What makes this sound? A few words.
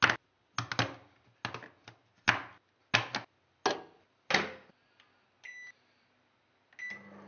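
chocolate bar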